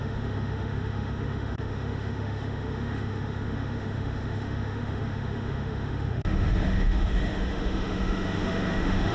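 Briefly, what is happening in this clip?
Kubota combine harvester's diesel engine running steadily under harvesting load, a low hum with the whine of its working machinery.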